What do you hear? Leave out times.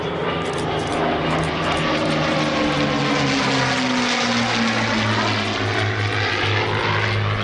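Three P-51 Mustangs flying over in formation, their Packard Merlin V-12 piston engines running.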